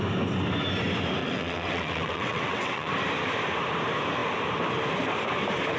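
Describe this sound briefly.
Diesel-hauled Indian Railways express train running through a station at high speed: a rumble builds as it approaches.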